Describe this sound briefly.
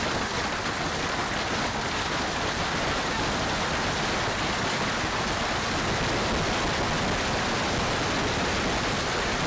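Hailstones and heavy rain pelting down.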